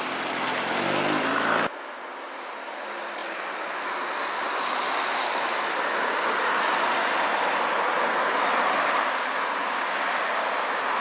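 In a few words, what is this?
car engine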